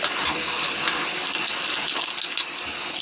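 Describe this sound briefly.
Plastic cover of a Wi-Fi inline switch being fitted and screwed down with a hand screwdriver: a run of small, irregular clicks, taps and scrapes of plastic and metal.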